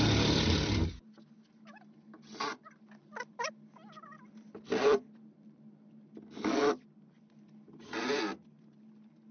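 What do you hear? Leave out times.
Cordless drill driving screws through a drywall sheet into the wooden studs.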